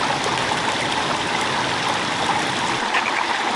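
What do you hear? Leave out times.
A small woodland stream running steadily, with a few faint clicks over it.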